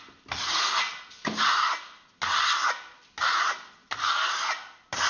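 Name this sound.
trowel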